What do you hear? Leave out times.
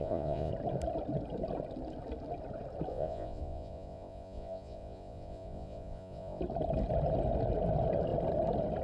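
Scuba diver breathing through a regulator underwater.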